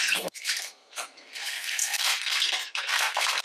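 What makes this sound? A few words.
water tap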